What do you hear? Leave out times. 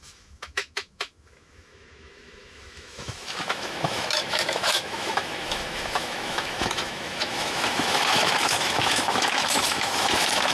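Folding camp furniture being set up: fabric rustling and metal clicks as a folding camp chair is opened.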